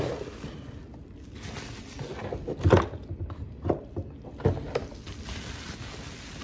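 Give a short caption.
Unpacking noise: hands rummaging in a cardboard box and drawing out a bubble-wrapped item, with cardboard scraping and plastic wrap crinkling. Several sharp knocks are scattered through it.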